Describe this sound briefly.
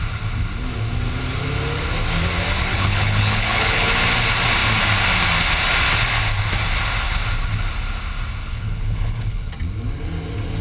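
Competition car's engine heard on board at full effort, pitch repeatedly climbing and dropping as it accelerates and shifts, with brief easing-off between loud pulls.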